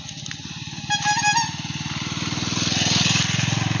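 A motorcycle engine running on the road alongside, growing louder as it comes closer. There is a short, steady high beep about a second in.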